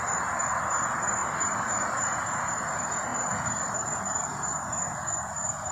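Crickets trilling: a faint, steady high-pitched tone without a break, over a soft even hiss.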